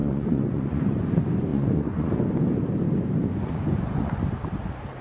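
Wind buffeting the camera microphone: a loud, gusty low rumble that eases a little near the end.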